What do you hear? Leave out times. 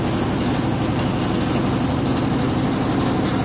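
A river boat's engine running steadily while the boat is under way, an even, unchanging low hum.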